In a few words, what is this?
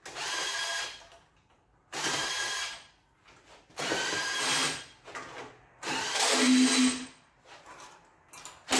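air tool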